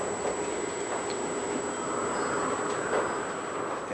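Steady room noise with a thin, constant high whine, over faint small clicks and rustles of serving thread being pulled tight around a bowstring.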